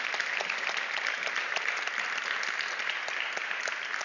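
Large audience applauding steadily: a dense patter of many hands clapping, easing off slightly near the end.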